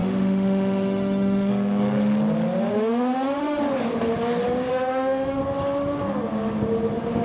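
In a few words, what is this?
race car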